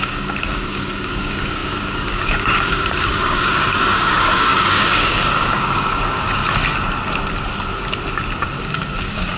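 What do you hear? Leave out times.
Wheelchair rolling over paving stones, with a steady whine and scattered clicks and rattles from the bumps.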